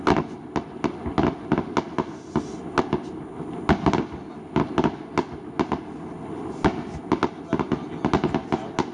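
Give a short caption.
Fireworks display: shells bursting overhead.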